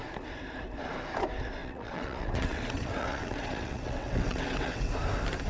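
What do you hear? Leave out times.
Mountain bike descending a rough dirt trail: tyres running over the ground with a constant rattle and clatter from the bike, and wind buffeting the microphone.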